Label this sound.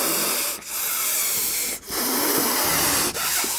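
human breath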